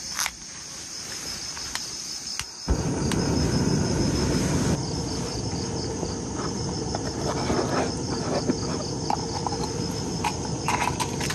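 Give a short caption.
A steady high, pulsing insect chorus runs throughout.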